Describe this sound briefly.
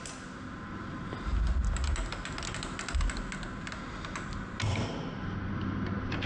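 Light metal clicks and clinks of a threading tool holder being handled and set on a lathe's quick-change tool post.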